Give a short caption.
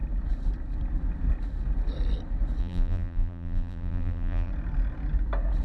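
Wind buffeting the microphone of an action camera carried on a moving bike ride, a steady low rumble.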